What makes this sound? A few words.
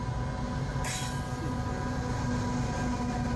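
freight train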